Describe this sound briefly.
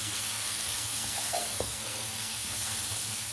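Chopped tomatoes and fried onions sizzling in hot oil in a pan, with a spatula stirring and scraping now and then.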